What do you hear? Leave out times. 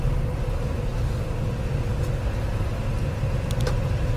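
Steady low rumble of road and engine noise inside a moving car's cabin.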